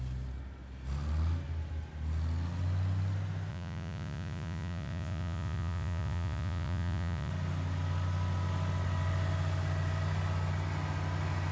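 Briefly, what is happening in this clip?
International Harvester 560 gas tractor's six-cylinder gasoline engine running while the tractor is driven.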